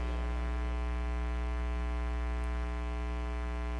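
Steady electrical mains hum, a buzzy drone with many overtones that holds unchanged at the same pitch and level.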